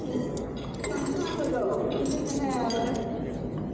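Glasses and silverware clinking on dinner tables, several light clinks, over people talking at the tables.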